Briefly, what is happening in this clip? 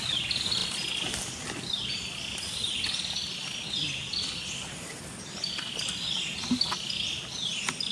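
Birds chirping in the trees: many short, high, falling chirps one after another, faint and unbroken.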